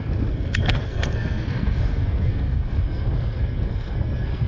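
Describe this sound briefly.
Wind buffeting the microphone of a bike-mounted camera as a mountain bike rides fast over a dirt track, a steady low rumble.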